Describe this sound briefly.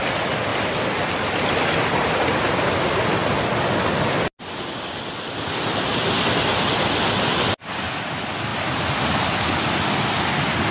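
Mountain stream rushing over rocks and down a small cascade: a steady wash of water noise.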